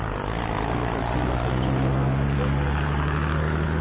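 A motorcycle engine running close by, a steady low hum that swells to its loudest around the middle, over city traffic noise.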